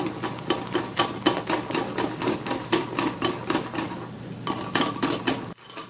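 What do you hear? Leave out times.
Wire balloon whisk beating a thick cream in a glass bowl: rapid, rhythmic clicking and scraping of the wires against the glass.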